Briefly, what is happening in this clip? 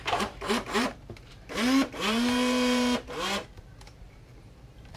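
A small electric motor spinning up and down in short bursts.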